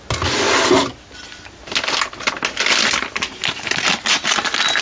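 Clear plastic bag crinkling as it is handled: a soft rustle in the first second, then a busy run of quick crackles from about two seconds in.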